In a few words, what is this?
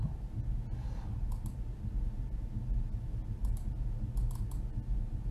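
computer keyboard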